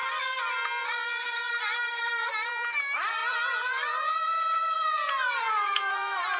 中国河南省漯河市源汇区五一路377号 - Yu Opera (河南豫剧) performed by the unknown folks
This is a general recording location. Can't remember the exact one. Yu opera or Yuju opera, sometimes known as Henan bangzi (Chinese: 河南梆子; pinyin: Hénán Bāngzi), is one of China's famous national opera forms, alongside Peking opera, Yue opera, Huangmei opera and Pingju. Henan province is the origin of Yu opera. The area where Yu opera is most commonly performed is in the region surrounding the Yellow River and Huai River. According to statistical figures, Yu opera was the leading opera genre in terms of the number of performers and troupes.